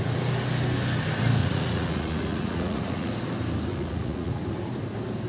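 Low, steady rumble, swelling briefly about one and a half seconds in.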